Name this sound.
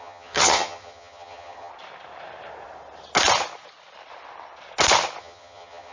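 pistol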